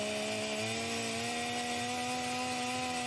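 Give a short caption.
Chainsaw running at high revs, loud.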